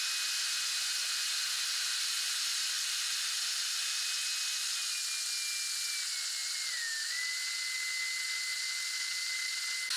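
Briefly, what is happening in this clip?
Boeing 737-800 jet noise.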